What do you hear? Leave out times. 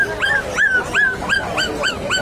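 A caged puppy yelping over and over.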